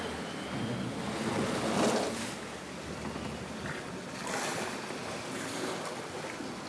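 Wind and waves rushing past a sailboat under way, with wind buffeting the microphone. The wash swells louder about two seconds in and again around four and a half seconds.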